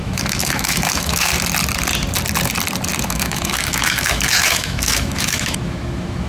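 Clear plastic film crinkling as it is peeled off a plastic tray of chocolates. It runs for about five seconds and stops abruptly.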